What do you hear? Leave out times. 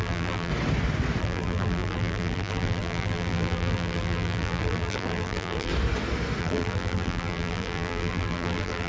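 Heavy construction machinery running steadily, a low engine rumble, with a few sharp clicks and knocks scattered through it.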